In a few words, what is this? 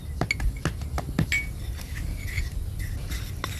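rolling pin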